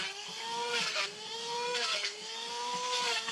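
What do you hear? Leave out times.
Electric hand planer cutting along a timber plank in repeated passes.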